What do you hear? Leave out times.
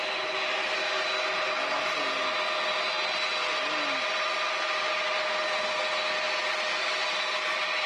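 Lockheed C-5 Galaxy's four turbofan engines running steadily: an even jet rush with a high whine held on top.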